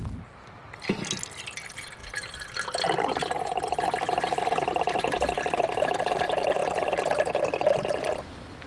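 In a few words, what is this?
water pouring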